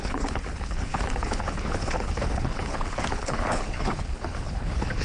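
Orbea Rallon R5 29er mountain bike riding fast over rough trail: tyres rumbling over dirt and rock while the bike clatters in quick, irregular knocks, over a steady low rumble.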